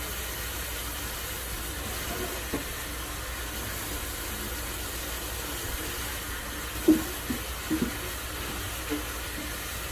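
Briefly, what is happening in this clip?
Kitchen tap running steadily into a sink while turnip greens are rinsed in a stockpot, with a few low thumps from the pot and greens being handled.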